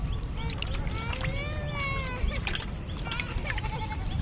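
Drawn-out animal cries, each rising and then falling in pitch: a longer one about a second in and a shorter one near the end, with scattered light clicks underneath.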